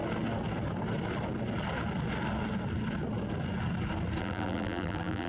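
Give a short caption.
Two AW159 Wildcat helicopters flying in formation: steady rotor and turbine noise.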